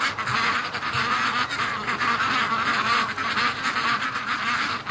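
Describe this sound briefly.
A large flock of domestic ducks, mostly white Pekins, quacking all at once in a dense, overlapping chorus.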